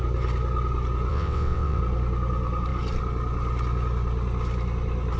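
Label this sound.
boat engine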